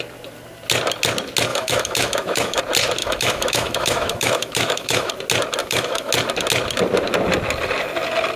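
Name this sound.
paintball marker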